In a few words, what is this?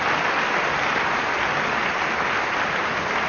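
audience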